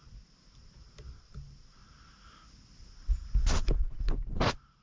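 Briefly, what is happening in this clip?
Handling noise from a hand working a camera on its treestand mount arm.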